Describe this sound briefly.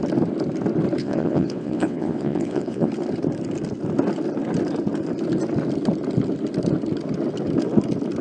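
Wheels of a pulled cart rolling over wet asphalt: a steady rumble with many small clicks and rattles.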